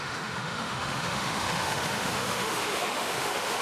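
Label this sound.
steam train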